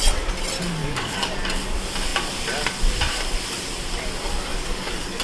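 Fried rice sizzling on a hot steel hibachi griddle while metal spatulas scrape and clack against the flat top in quick, irregular strikes over the steady frying hiss.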